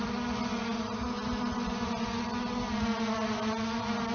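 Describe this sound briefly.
Xiaomi Mi Drone quadcopter hovering, its propellers giving a steady buzzing whine that wavers slightly in pitch as the motors adjust. It is carrying the extra load of an SJ4000 action camera.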